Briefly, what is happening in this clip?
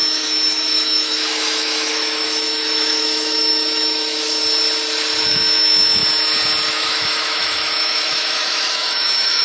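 Radio-controlled scale Hughes 500 helicopter's motor and rotor whining steadily at a high pitch.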